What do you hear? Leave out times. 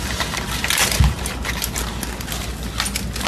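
Aluminium foil crinkling in irregular small crackles as hands press and smooth play-dough onto a foil mountain form.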